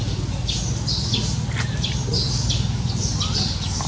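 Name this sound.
birds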